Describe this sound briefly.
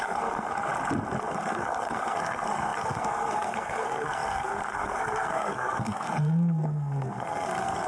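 Sound recorded underwater.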